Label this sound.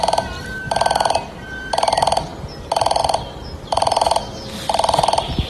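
crossing bell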